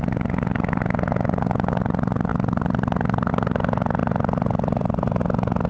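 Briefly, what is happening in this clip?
Firefighting helicopter in flight, its rotor beating steadily over the engine's drone and growing gradually louder as it approaches.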